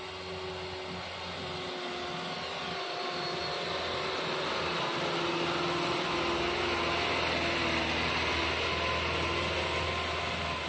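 Mitsubishi Fuso Canter light truck's diesel engine pulling up a slippery, muddy slope at steady revs. It grows louder as the truck comes close past the middle, then eases as the truck moves away.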